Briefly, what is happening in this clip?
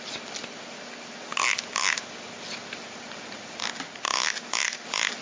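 Teeth of a plastic hair comb strummed with a finger, giving short raspy bursts, mostly in pairs, about fifteen in all.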